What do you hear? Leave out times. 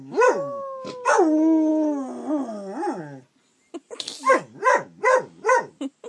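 Dog howling with its muzzle raised.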